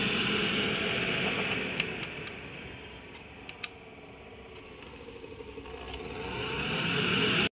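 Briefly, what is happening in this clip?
12-volt DC cooling fan running in a homemade kitchen chimney hood: a steady rush of air that swells and fades.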